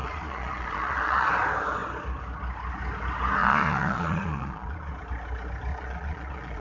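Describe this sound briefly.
Heavy diesel truck engines idling with a steady low throb.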